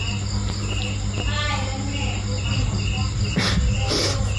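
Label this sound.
insect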